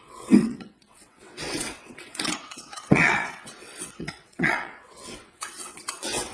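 People eating noisily close to the microphone: a string of irregular slurps, smacks and gulps of a second or less.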